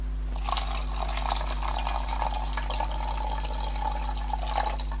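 Waste water poured from a small plastic palette water cup into the neck of a plastic bottle, trickling steadily. It starts about half a second in and stops shortly before the end.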